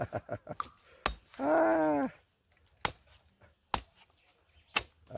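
Machete chopping open a drinking coconut: a quick run of light taps, then single sharp chops about a second apart. A short voiced cry that rises then falls comes about one and a half seconds in.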